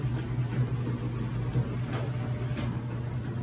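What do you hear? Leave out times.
Bathroom ceiling exhaust fan running with a steady low hum.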